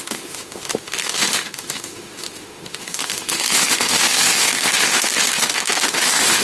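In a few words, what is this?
plastic bag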